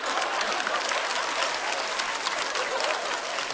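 Studio audience applauding a stand-up comedian's punchline, many hands clapping together, slowly dying down.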